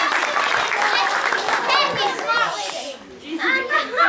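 A group of children cheering, squealing and chattering all at once, with some hand-clapping. The noise dies down about three seconds in, and a few voices start again near the end.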